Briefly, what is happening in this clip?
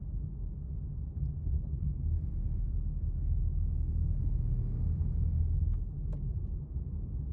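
Steady low rumble of a car's engine and tyres, heard inside the cabin while it drives on a snowy, wet mountain road. A few louder swells of hiss rise over it.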